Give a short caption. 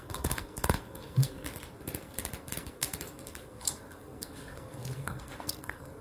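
Gum chewing close to a microphone.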